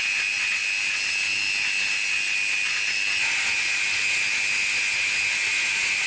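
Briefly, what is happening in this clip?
Handheld electric rotary tool running at high speed with a small abrasive bit grinding and polishing a metal lighter tube: a steady high-pitched whine with hiss, its pitch stepping slightly a few times.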